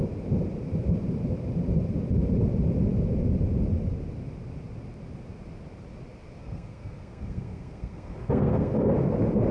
Thunder and rain in Sao Paulo.
Recorded from the window of the flat, close to Parque Aclimaçao.
São Paulo - SP, Brazil, March 2018